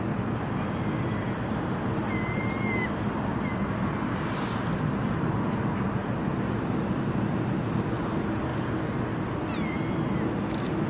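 Steady low hum of ships' engines running in the harbour, over a wash of wind and water noise. A bird calls briefly twice, once about two seconds in and again near the end.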